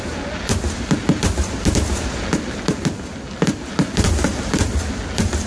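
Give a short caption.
Kerala temple-festival fireworks (vedikkettu) going off without a break.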